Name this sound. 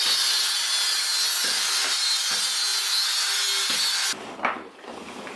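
electric drill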